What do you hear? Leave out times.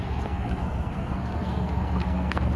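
A fire engine's diesel engine idling steadily, its low hum growing slowly louder, with voices in the background.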